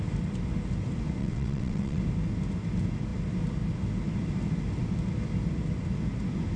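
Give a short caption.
Steady cabin noise inside a Boeing 737 Next Generation airliner in flight: a deep, even rumble of the engines and rushing air, with a faint steady hum over it.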